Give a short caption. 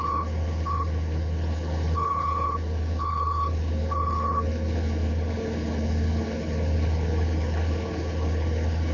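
Bobcat S770 skid-steer loader's diesel engine running steadily as it moves hay bales.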